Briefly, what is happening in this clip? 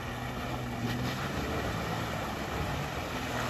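Jeep Wrangler's engine running steadily under load as it climbs a muddy, rutted dirt trail.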